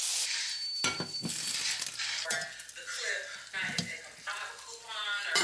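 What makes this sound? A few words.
sizzling butter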